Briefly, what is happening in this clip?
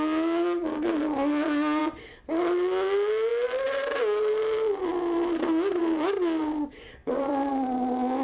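A man imitating a Formula 1 car's V12 engine with his mouth: a loud buzzing vocal tone that climbs in pitch and drops back again and again, like an engine revving up through the gears.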